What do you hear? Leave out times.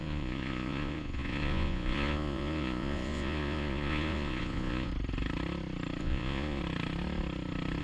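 Dirt bike engine revving up and down as the bike is ridden over a rough trail.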